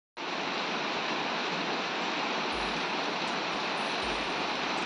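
Heavy rain pouring onto a wet brick-paved yard and its puddles: a steady, dense hiss of water that starts about a third of a second in.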